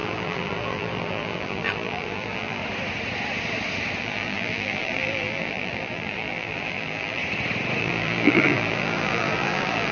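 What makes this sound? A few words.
ambient noise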